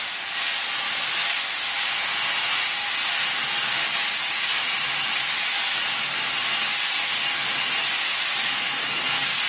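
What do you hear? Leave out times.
CO2 dry-ice jet cleaner's nozzles blasting a loud, continuous hiss onto a tray of driver IC chips.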